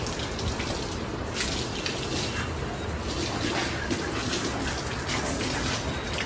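Water from a running garden hose spraying onto a horse and splashing on the wet stall floor: a steady splashing with no breaks.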